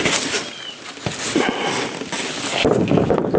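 A large sheet of rigid foam board being handled and laid onto a folding metal work stand: the foam scrapes and rubs, with a few light knocks.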